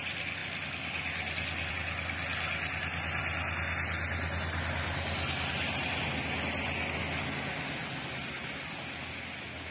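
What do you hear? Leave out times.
Taiwan Railways diesel locomotive hauling a freight train, approaching and passing close by.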